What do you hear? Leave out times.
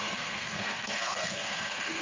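Raw chicken pieces sizzling in hot mustard oil and fried spice paste in a kadai, with a metal spatula scraping and knocking against the pan now and then as the meat is stirred.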